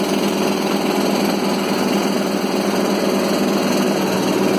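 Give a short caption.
Scroll saw running steadily, its blade stroking up and down as it cuts through a wooden sheet.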